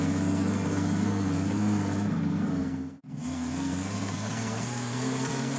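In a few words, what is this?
car engine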